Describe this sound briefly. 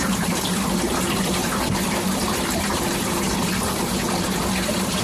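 A steady rushing noise like running water.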